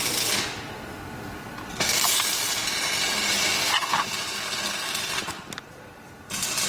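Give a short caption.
Electric arc welding on a metal frame.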